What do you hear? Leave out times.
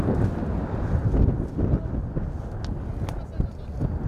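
Open-air football pitch ambience: indistinct voices of players and onlookers shouting, over a steady low rumble of wind on the microphone.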